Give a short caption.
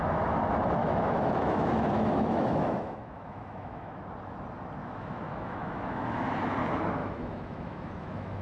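Road traffic on a dual carriageway, lorries and cars passing one after another, the noise swelling and fading with each.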